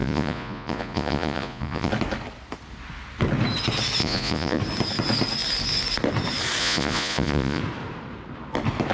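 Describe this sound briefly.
A home-made consumer fireworks finale rack of cakes, Saturn missile batteries and single-shot tubes, firing a dense run of shots and bangs.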